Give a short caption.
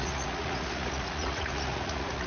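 Steady low rumble and hum from the passing Berlin-class supply ship Bonn (A 1413), with a few faint high chirps from small birds.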